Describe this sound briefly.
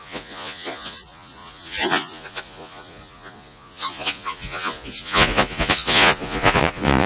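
Common toads in a mating ball croaking.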